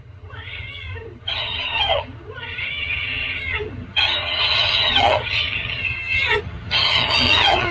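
A cat meowing over and over: long, drawn-out yowls that rise and fall in pitch, one after another with hardly a break, over a steady low hum.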